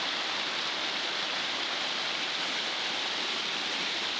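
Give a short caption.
Water of the Yadkin River rushing steadily over shallow rocky rapids, a constant even hiss.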